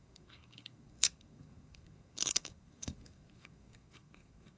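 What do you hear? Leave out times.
Small clicks and taps of two nail polish bottles being handled, and a screw cap being twisted off.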